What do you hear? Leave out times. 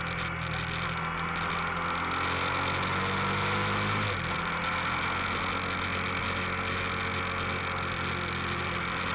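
Motorcycle engine running under way, with heavy wind rush over the microphone.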